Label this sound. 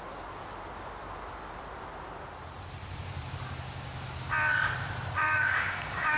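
crow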